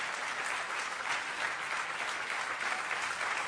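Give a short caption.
Large audience applauding without a break, a long ovation.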